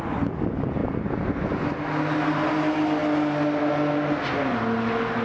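Nissan Skyline GT-R running at speed past on the straight: a steady engine note that drops in pitch near the end as the car goes by.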